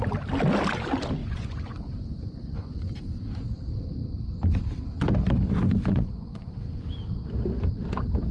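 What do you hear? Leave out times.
Kayak paddling: a double-bladed paddle dipping and swishing through the water in uneven strokes, with a few sharp knocks from the paddle or gear against the plastic hull. A steady high-pitched tone runs underneath.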